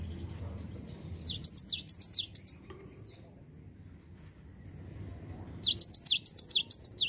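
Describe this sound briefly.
Cinereous tit (gelatik batu) singing in three bursts of sharp, quickly falling whistled notes.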